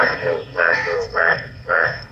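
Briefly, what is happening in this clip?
A chorus of male Indian bullfrogs croaking their breeding calls after rain.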